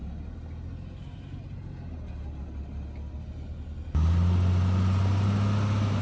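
Diesel engine of a loaded Tata tractor-trailer running at steady low revs. It is faint and distant at first, and about four seconds in it becomes much louder and closer.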